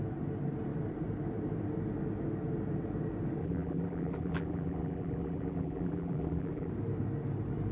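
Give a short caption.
Steady running noise inside the cab of a DB class 111 electric locomotive under way: a constant low hum and rumble, with a few faint clicks.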